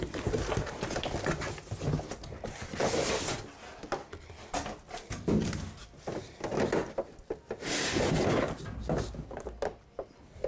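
A large cardboard TV box being unpacked: packing tape tearing, and cardboard flaps and packing rustling and scraping, with scattered knocks and a few louder scrapes.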